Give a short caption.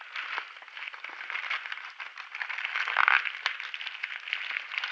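Plastic mailing bag being pulled and torn open by hand, the crinkly plastic packaging rustling and crackling.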